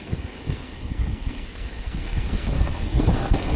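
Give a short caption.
Mountain bike riding down a dirt trail.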